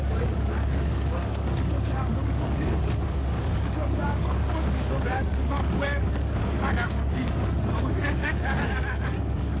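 Boat under way at sea: a steady low rumble of the engine and wind buffeting the microphone, with voices talking over it.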